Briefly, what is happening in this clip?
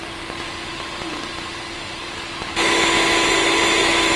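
Steady rush of splashing water from a swimming pool's rock fountains and spa.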